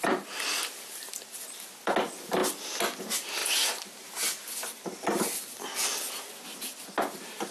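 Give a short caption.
Tool-rest stem being twisted and forced down into the tool-rest holder (banjo) of a vintage Karger lathe: metal rubbing and scraping, with a dozen or so sharp clicks and knocks at uneven intervals. The fit is tight, which is put down to probable rust in the socket.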